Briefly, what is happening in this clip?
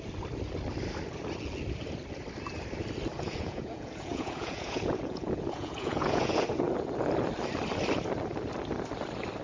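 Wind buffeting the microphone over water lapping at the river shore, a steady rushing noise.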